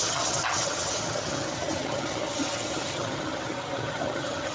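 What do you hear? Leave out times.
Steady hum of commercial kitchen equipment, with a spatula stirring malai (cream) in a non-stick pan.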